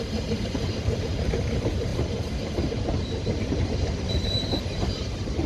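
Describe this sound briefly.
A narrow-gauge steam train passes: the steam locomotive working and its coaches rumbling by in a steady, dense rumble.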